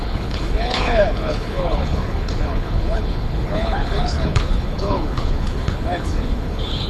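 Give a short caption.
Outdoor ambience.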